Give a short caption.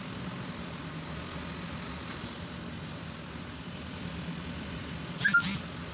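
A steady low background hum, like a motor or engine running.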